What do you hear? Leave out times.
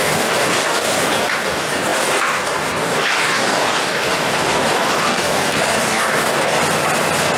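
Long-front demolition excavator, a Kiesel KMC 400 built on a Hitachi ZX350LCD-6, running its diesel engine and hydraulics under load as its attachment works into a steel hall frame, with metal scraping and grinding and several sharp clanks of steel on steel.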